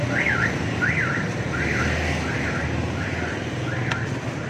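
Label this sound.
vehicle alarm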